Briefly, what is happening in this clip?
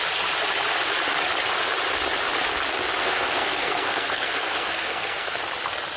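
Whole mojarra fish deep-frying in hot oil in a wide disco pan: a loud, steady sizzle with fine crackling.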